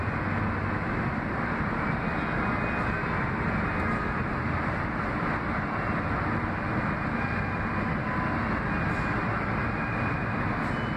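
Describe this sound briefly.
R46 subway train approaching through the tunnel: a steady, even rumble echoing along the underground platform.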